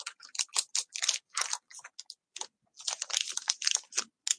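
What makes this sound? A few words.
plastic bag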